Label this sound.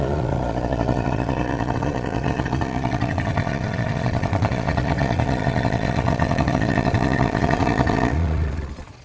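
outboard motor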